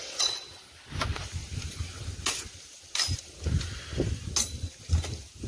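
A cutlass chopping at a thin upright plant stalk: about six sharp strikes of the blade, roughly one a second, some with a brief metallic ring, with leaves and brush rustling in between.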